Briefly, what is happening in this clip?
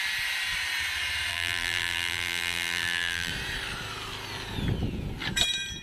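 Corded electric hand drill boring a larger hole through a 2x2 steel angle bar, running in three long steady bursts, its whine falling away each time the motor spins down.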